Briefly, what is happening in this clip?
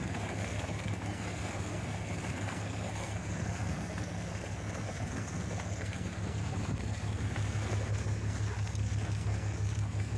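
A fish-stocking truck runs with a steady low hum while water and trout gush out of its discharge pipe and splash into the lake shallows.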